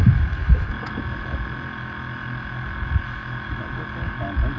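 Wind buffeting the microphone in irregular low rumbles, heaviest in the first second, over a faint steady high whine.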